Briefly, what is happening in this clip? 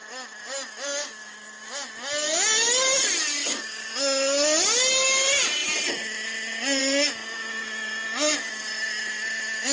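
Radio-controlled monster truck's motor revving up and down in repeated bursts, its pitch sweeping up and falling back.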